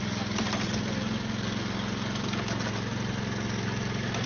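Small engine of a miniature ride-on train running steadily as it pulls the passenger cars along the track, a low even hum with a few light clicks.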